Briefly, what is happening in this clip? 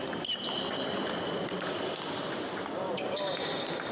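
Table tennis ball clicking back and forth off bats and table in a rally, with sharp clicks coming throughout over steady background voice chatter in the hall.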